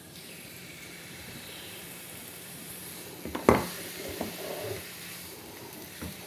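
Seasoned raw chicken pieces sizzling as they land in hot oil and garlic in a nonstick sauté pan and are stirred. The sizzle starts up under half a second in, with a sharp knock about three and a half seconds in and a few lighter clicks after it.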